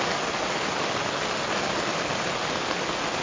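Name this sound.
rain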